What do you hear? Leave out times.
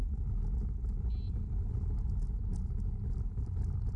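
Wind buffeting an action camera's microphone while riding a bicycle, a steady low rumble of rushing air.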